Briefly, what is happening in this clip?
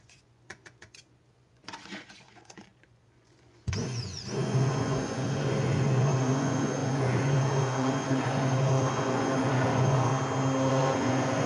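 A hand whisk clicking irregularly against a mixing bowl as oils, butters and lye-coffee solution are stirred together by hand for soap.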